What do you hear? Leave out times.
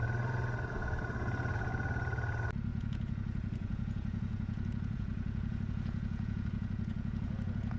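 Off-road motorcycle engine running steadily as the bike rides a dirt trail.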